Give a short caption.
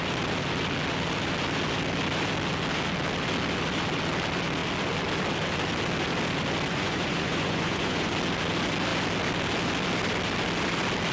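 Harley-Davidson Road King's V-twin engine running steadily at cruising speed, with wind rushing over the microphone.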